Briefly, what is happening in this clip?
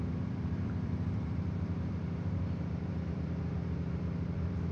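Irish Rail 29000 class diesel multiple unit pulling away, heard from inside the carriage.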